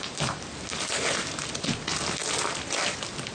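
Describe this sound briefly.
Hands kneading, stretching and folding fluffy slime, giving irregular sticky crackles and pops.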